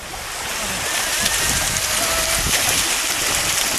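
Wind buffeting the microphone over the wash of gentle surf on the shore, with feet splashing through shallow seawater.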